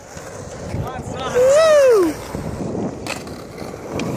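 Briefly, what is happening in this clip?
Skateboard wheels rolling on a concrete skatepark, with repeated clacks and knocks of boards hitting the ground.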